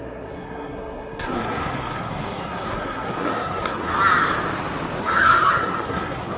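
A crow cawing twice, about four and five and a half seconds in, over steady background noise.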